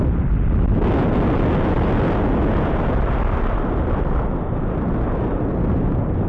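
Wind rushing over the microphone of an action camera riding on a moving electric bike: a loud, steady rush that eases slightly near the end.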